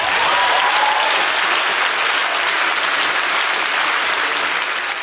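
Audience applauding steadily at the end of a dance performance.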